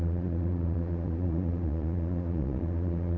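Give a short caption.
Steady low rumble of a car driving at highway speed, engine and tyre noise heard from inside the cabin, with two brief bumps along the way.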